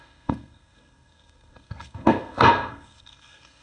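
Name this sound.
chop saw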